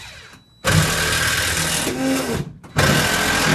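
A small electric motor, like a power tool's, running at a steady speed in two loud bursts: one starting about half a second in and lasting nearly two seconds, then a short pause and a second burst of about a second.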